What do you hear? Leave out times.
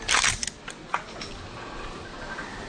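Ferfrans 9mm pistol-caliber carbine firing in quick strings. Each shot is a sharp crack with a short echo.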